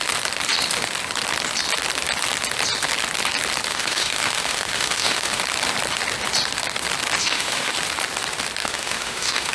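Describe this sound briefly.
Steady spring rain pattering on trees and a wet boardwalk, a dense hiss of fine drops.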